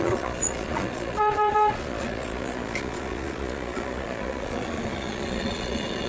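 A vehicle horn sounds three quick toots on one steady pitch about one and a half seconds in, over the steady hum of street noise.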